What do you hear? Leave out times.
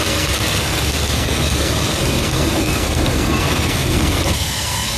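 Flux-cored arc welding at about 24 volts and 200 amps.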